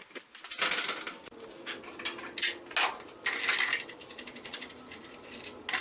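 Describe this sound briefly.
Hand tools and metal hardware clinking and clicking in a workshop, with scattered single knocks.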